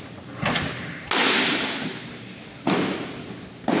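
Sharp pops of baseballs smacking into catchers' mitts, four in a few seconds with the loudest about one and a half seconds in, each ringing on in the echo of a large gymnasium.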